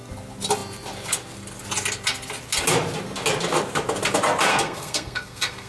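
Knocks, clicks and scraping from hands working inside a clothes dryer's lower cabinet, fitting the heater assembly into place. The handling sounds are sparse at first and grow dense and loudest from about two and a half to four and a half seconds in, with one sharp knock near the end of that stretch.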